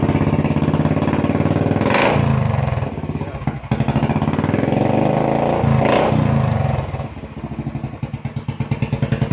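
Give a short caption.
Royal Enfield Classic single-cylinder engine running through an aftermarket stainless V-style exhaust, a steady beat of firing pulses that sounds like a helicopter.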